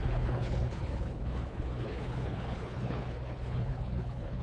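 Sailboat under way in rough water: wind buffeting the microphone and water washing along the hull, over a steady low drone.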